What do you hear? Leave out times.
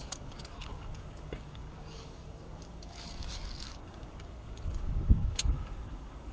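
Via ferrata climbing gear: metal carabiners clicking and clinking against the steel safety cable and iron rungs.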